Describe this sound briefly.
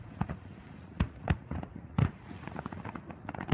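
Fireworks display.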